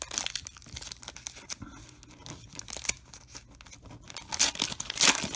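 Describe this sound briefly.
Foil wrapper of a Topps trading-card pack crinkling in the hands and tearing open, a run of sharp crackles.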